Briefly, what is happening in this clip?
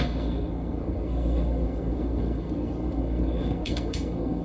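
Small metal clicks from handling the brass plug of an Evva 3KS lock with its key inserted.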